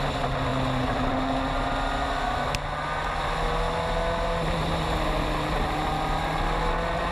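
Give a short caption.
MG Lola EX257 prototype's turbocharged four-cylinder race engine heard from the cockpit at racing speed.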